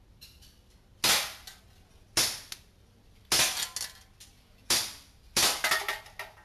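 Gas blowback airsoft pistol, a WE TT33 Tokarev replica, fired five times in steady succession about a second apart. Each shot is a sharp pop with a short echo and smaller trailing clacks.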